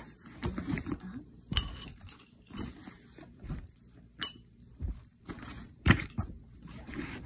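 Close handling noise: rustling and scattered light knocks and clinks, with a few sharper taps about one and a half, four and five and a half seconds in.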